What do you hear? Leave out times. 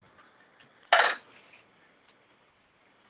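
Kitchen dishes and utensils clinking on a countertop.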